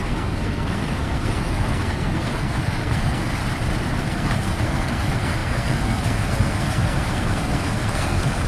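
Steady rush of running water from a snow-covered brook flowing among ice and snow.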